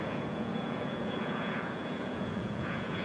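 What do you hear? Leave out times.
Jet airliner engines on landing approach.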